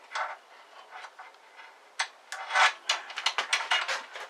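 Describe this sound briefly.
Small clicks, taps and rubbing from hands handling the bandsaw's metal upper blade guide blocks and a feeler gauge while setting the blocks against the blade.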